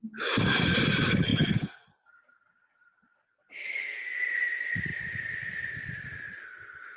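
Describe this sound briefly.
People blowing breaths of air straight into their computer microphones, the loud blows buffeting the microphone with a low rumble.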